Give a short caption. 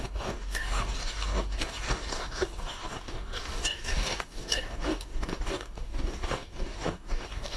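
Crushed ice chewed close to clip-on microphones: a dense, continuous run of crunches, mixed with fingers scooping and squeezing handfuls of soft crushed ice in a glass bowl.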